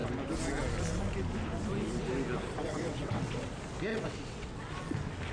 Rue de la Barbotière, Gujan-Mestras, France - Pétanque des anciens pêcheurs
Quand on revient vers la ville après avoir laissé derrière nous les cabanes de pêcheurs, je découvre de nombreux joueurs de pétanque. C'est sérieux. Nombreux ont les cheveux blancs et j'imagine sans peine qu'il s'agit d'anciens pêcheurs...
Enregistré pour le projet "Amusa Boca" produit par l'observatoire des imaginaires ruraux "Les nouveaux terriens".
Equipement : Zoom H6 et Built-in XY microphone